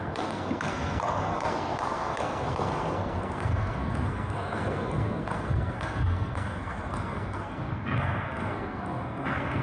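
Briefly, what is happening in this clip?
Table tennis ball clicking sharply off bats and table during rallies in a large hall.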